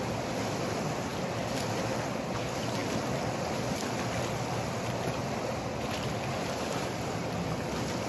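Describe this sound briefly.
Steady splashing and churning of pool water from swimmers doing front crawl.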